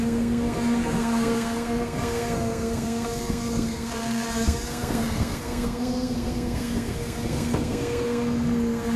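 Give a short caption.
Battery-electric lawn equipment running under load: a steady motor whine with a ladder of overtones that sags and recovers a few times, over a rough crackle of grass and debris being cut.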